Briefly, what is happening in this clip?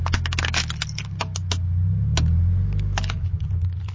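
A car engine running at low revs as the car creeps over objects, a steady low hum that shifts abruptly several times. Scattered sharp cracks and pops come through as plastic items and liquid-filled containers burst under the tyre.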